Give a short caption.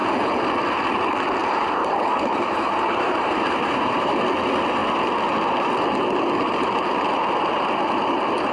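Steady, unbroken rolling rumble of a model train running along the track, heard from a camera riding on one of its coaches.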